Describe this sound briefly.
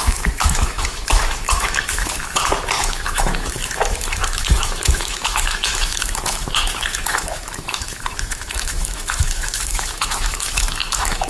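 Italian Greyhound eating raw minced duck dog food from a stainless steel bowl: a continuous run of wet chewing, smacking and gulping, with many small clicks and some soft low knocks throughout.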